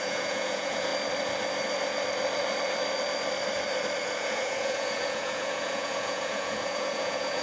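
Small electric oil-extractor pump running steadily with a constant motor whine, sucking used engine oil up through the dipstick tube and out its hose into a bucket.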